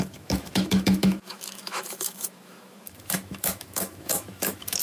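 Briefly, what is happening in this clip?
Slime and green foamy slime pressed and squished right against a microphone: dense, irregular crackling and popping. The texture changes abruptly several times as one short clip cuts to the next.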